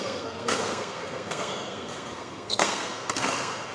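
Badminton rackets striking a shuttlecock during a rally: three sharp hits, about a second in, near three seconds in and again just after, over the steady murmur of a sports hall.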